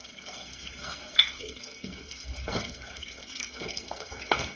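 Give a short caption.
Flat stones clacking as they are picked up and set down on rock, with dry twigs and brushwood crackling.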